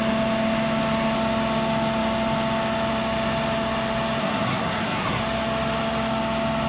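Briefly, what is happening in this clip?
Carlton SP6016TRX stump grinder's engine running steadily at high speed.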